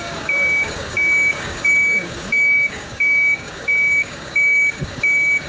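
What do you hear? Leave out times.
Heavy-haulage truck's diesel engine running steadily while moving its load.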